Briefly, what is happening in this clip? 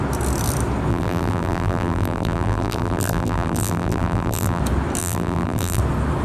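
Hand ratchet with a 1/4-inch drive 8 mm socket clicking in short irregular strokes as it turns a brake pad retaining pin into a motorcycle's rear disc brake caliper.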